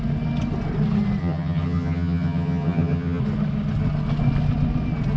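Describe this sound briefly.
Motorboat engine running steadily, a low hum with a faint wavering whine above it.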